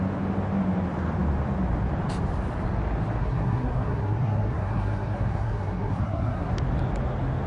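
Steady low rumble of a vehicle: a continuous hum with road noise, and no call to prayer audible.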